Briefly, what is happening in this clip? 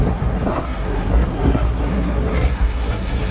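Loud, steady wind rumble buffeting the microphone on a moving electric all-terrain skateboard, mixed with the road noise of its wheels, with small jolts over bumps.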